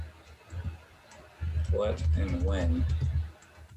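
Computer keyboard typing: a scattered run of light key clicks. Partway through, a man murmurs a few untranscribed words to himself.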